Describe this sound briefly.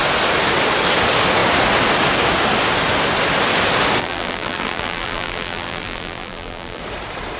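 Sea surf: waves breaking and washing in, swelling and fading in long, slow surges.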